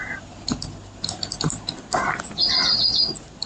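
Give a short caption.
Soft, scattered clicks and taps of a stylus writing on a pen tablet, with a bird chirping in the background.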